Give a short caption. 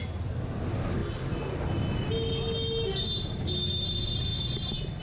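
Busy street traffic noise with vehicle horns tooting.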